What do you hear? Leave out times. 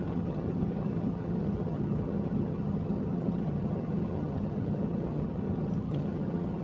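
Steady road and engine noise inside a moving car's cabin: tyre roar and a constant low hum at cruising speed.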